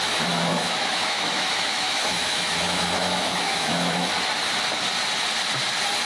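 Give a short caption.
Vertical band saw running and ripping rubberwood logs and slabs: a steady, loud noise with a constant high whine.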